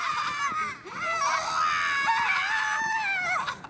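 Several men screaming together in excitement, one long high shout held for about three and a half seconds that breaks off just before the end.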